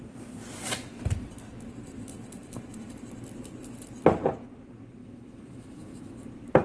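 Salt being stirred and scraped with a utensil inside a glass jar, a dry gritty scratching, with several knocks of glass jars set down on the counter, the loudest a little after halfway and near the end.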